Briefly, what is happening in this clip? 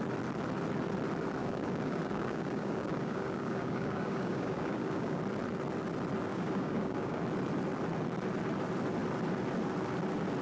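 A motorcycle cruising at a steady speed on the open road, its engine a faint even hum under a constant rush of wind over the rider's-eye microphone.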